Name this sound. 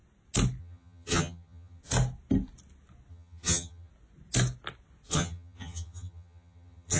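slime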